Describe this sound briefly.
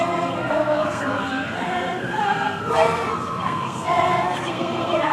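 Emergency vehicle siren.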